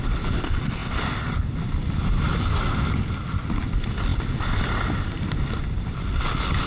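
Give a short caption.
Wind rushing over a GoPro camera's microphone during a downhill ski run.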